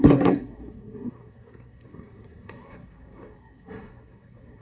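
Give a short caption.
Soft clinks and scrapes of a ceramic spoon in a clay hot-pot of tofu and soy milk.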